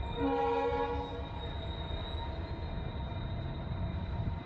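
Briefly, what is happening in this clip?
EMD WDG4D diesel locomotives running light in tandem, their engines giving a steady heavy rumble.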